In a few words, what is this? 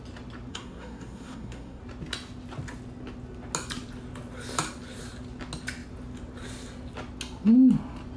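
eating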